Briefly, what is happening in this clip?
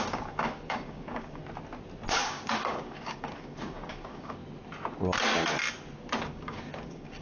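Sharp plastic clicks and knocks from the side cover of a Fuji Xerox DocuPrint CM225 printer being pried off with a screwdriver, its clips snapping loose.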